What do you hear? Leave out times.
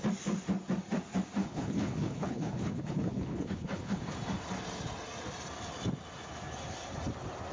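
Double-headed 2-6-0 mogul steam locomotives, ex-SR 31806 and ex-GWR 5322, working a train past at close range.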